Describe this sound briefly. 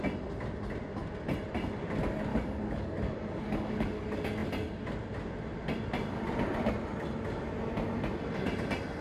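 ER9T electric multiple unit pulling away along the platform: its traction motors whine and rise slowly in pitch as it speeds up, and the wheels click over the rail joints.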